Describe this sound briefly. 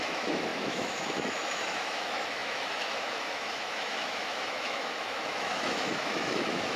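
Heavy cargo-handling machinery running.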